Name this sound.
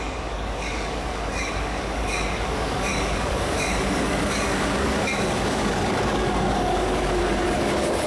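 freight train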